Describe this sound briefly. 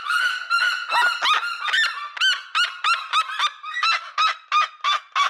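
Red-legged seriema calling.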